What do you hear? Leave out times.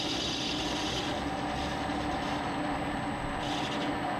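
Warco 280V metal lathe running with a steady motor and gear whine while the cutting tool turns a cast wheel rim.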